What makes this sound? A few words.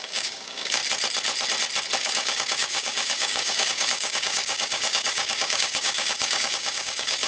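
power hammer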